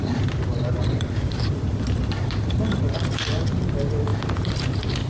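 Green parrot's beak nibbling and tapping at plastic toys: faint scattered clicks and scrapes, with one sharper click a little past halfway.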